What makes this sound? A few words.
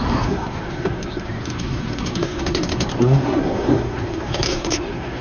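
metal parts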